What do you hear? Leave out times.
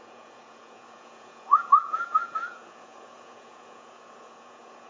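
Short rising whistles.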